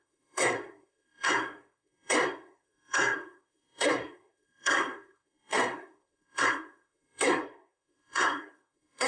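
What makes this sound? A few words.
clock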